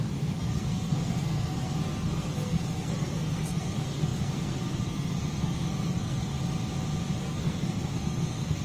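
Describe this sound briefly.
Steady cabin drone inside a Boeing 777 airliner in flight: engine and airflow noise with a heavy low hum and a faint steady whine.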